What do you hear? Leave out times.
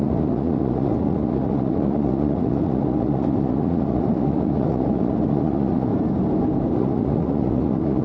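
Steady jet engine and airflow noise heard inside an airliner cabin while climbing after takeoff, a constant low drone.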